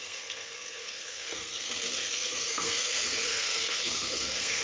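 Chopped tomatoes and onions sizzling in hot oil in a clay pot as they are stirred with a wooden spoon. The sizzle grows a little louder about two seconds in, with a couple of light knocks from the spoon.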